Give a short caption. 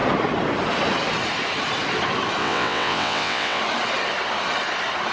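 Freight train of container and trailer wagons behind an electric locomotive passing close by at speed: a loud, steady noise of wheels on rail.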